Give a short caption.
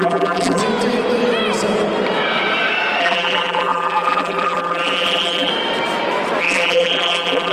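Busy crowd noise in a large indoor sports hall: many voices talking and shouting at once.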